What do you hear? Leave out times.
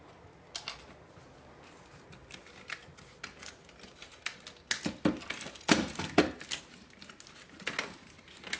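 Irregular small clicks, taps and scrapes of a screwdriver and hand tools against the plastic housing, circuit board and metal parts of a radio being dismantled.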